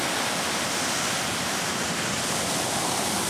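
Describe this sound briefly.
Ocean waves breaking on a beach.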